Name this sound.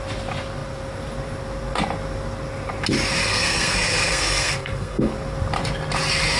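servo motor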